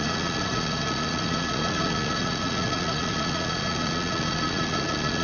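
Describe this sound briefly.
Steady electrical hum with several thin, unchanging high tones; no distinct aircraft engine is heard.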